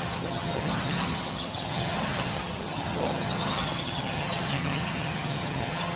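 Woodland ambience: a high hissing insect chorus swelling and fading about once a second, over a low steady hum.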